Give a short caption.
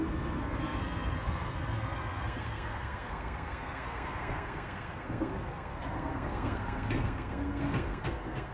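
Düwag N8C tram's thyristor traction control and motors.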